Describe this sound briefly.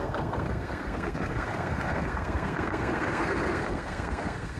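Wind rushing over a phone microphone and skis sliding and scraping on groomed snow during a downhill ski run.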